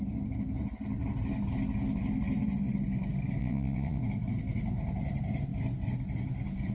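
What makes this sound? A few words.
truck exhaust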